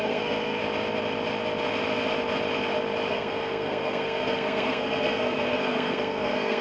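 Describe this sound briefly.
Motorcycle engine running steadily at cruising speed, with wind and road noise.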